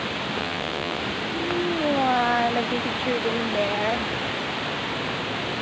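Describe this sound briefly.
Steady rushing of a waterfall pouring into a pool.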